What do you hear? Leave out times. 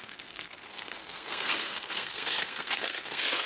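Crinkling of a thin plastic bag and rustling of dry leaf litter, in irregular bursts, as wild mushrooms are picked and bagged.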